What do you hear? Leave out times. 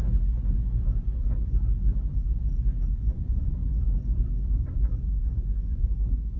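Steady low rumble of an enclosed gondola cabin riding up its cable.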